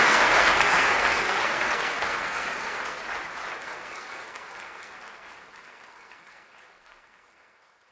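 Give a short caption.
Audience applauding.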